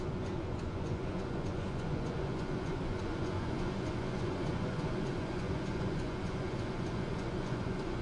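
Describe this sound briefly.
Tram running on its rails: a steady rumble from the wheels and motors.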